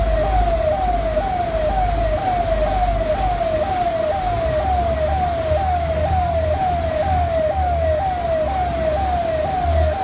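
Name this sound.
siren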